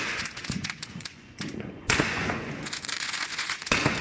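Aerial fireworks bursting, with sharp bangs and bouts of rapid crackling. Two louder bangs come about two and four seconds in.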